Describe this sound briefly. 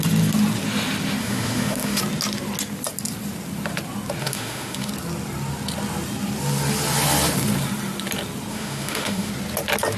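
Clicks and clinks of slip-joint pliers gripping and turning a plastic union nut on a brass ball valve, in short clusters, over a steady low hum.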